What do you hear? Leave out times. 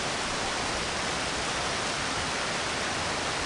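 Heavy rain pouring steadily onto a river and forest, a dense even hiss.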